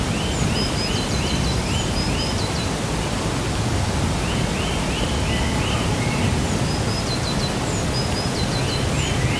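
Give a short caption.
Songbirds singing.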